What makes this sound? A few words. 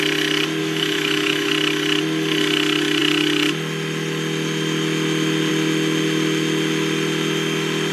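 belt sander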